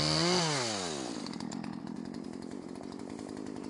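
Poulan 3314 two-stroke chainsaw running at full throttle. About half a second in the revs rise briefly, then fall away as the throttle is released, and the saw idles for the rest.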